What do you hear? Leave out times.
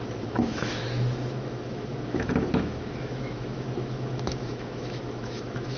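Handling noise from a Visconti Ripple fountain pen: scattered small clicks and rubs of fingers on its metal barrel while the cap is taken off.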